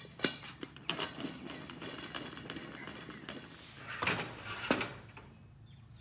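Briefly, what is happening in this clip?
Scattered clicks and knocks of plastic balloon-wheel hubs being handled and fitted on a galvanized steel conduit axle.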